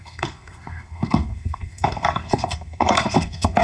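Spyderco Sharpmaker's triangular ceramic rods being handled and set into the base's 30-degree back-bevel slots: scattered light clicks and knocks, coming faster near the end.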